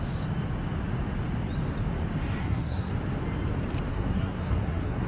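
Steady low rumble of city traffic, with a few short rising chirps from small birds scattered through it.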